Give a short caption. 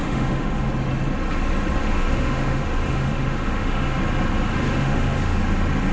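Steady rumble inside a trolleybus moving along a flooded street.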